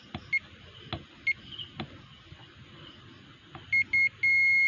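Multimeter continuity beeper sounding as the probes are pressed to the flashlight's head and body: a few light taps of the probe tips and short beeps, then a steady high beep from about four and a half seconds in. The beep shows continuity: no loose contact.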